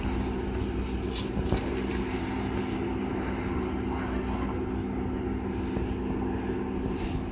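A steady low hum, with a few light knocks and scrapes as soft kiln bricks are handled and lifted apart.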